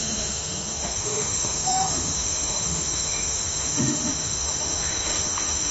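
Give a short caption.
Steady rainforest insect chorus: several high, unbroken shrill tones layered together. Faint low voices murmur now and then underneath.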